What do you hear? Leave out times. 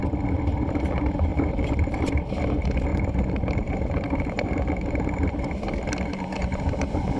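Wind rushing over the microphone of a camera riding on a moving mountain bike, with steady road rumble from the tyres and frequent small clicks and rattles from the bike and camera mount.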